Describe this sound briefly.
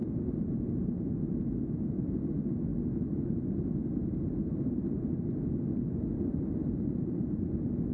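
Steady, deep, muffled cabin noise of a Boeing 737-800 in flight: its CFM56-7B turbofan engines and the airflow over the fuselage heard from inside the passenger cabin.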